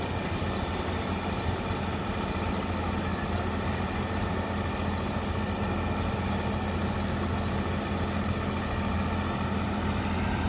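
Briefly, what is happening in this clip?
Diesel engine of a Fuso boom truck running steadily as its crane hoists a steel truss arch.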